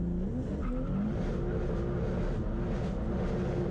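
Volvo 740 sleeper's engine pulling hard under acceleration, heard from inside the cabin, very loud, its pitch rising in the first second and then holding.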